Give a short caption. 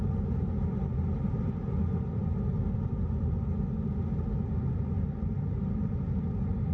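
Hyundai IONIQ 5's vehicle approach warning sound (VESS) and driving noise, recorded from inside the front trunk: a steady low rumble with faint steady tones above it.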